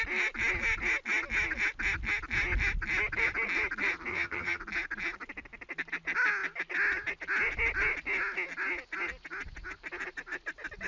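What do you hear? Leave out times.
A large flock of waterfowl calling overhead.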